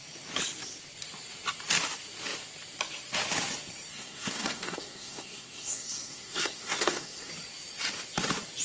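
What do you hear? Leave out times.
Irregular sharp knocks, snaps and rustles of wood and brush being handled and worked by hand, over a faint steady high drone of insects.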